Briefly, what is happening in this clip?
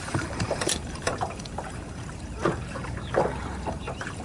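Small waves lapping against the boat hull: soft, irregular splashes and light knocks.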